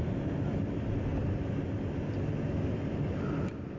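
Steady road and engine rumble heard inside a moving vehicle's cabin, a little quieter after a brief click near the end.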